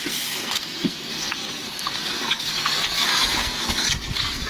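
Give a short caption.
A paddle working a small boat through dense dry marsh vegetation: dead stalks and water hyacinth crackle and scrape against the hull and paddle.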